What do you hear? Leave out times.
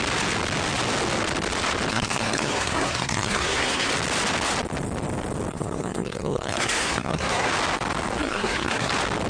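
Wind buffeting the microphone in uneven, surging gusts while hanging in a heli-sling beneath a flying helicopter, with the helicopter's engine and rotor noise running underneath.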